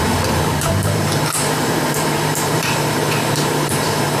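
Small tool clicks: tweezers and a plastic pry tool tapping against a smartphone's frame while a small circuit board is pressed into its seat. There are a handful of sharp ticks, the loudest about one and a half seconds in, over a faint steady hum.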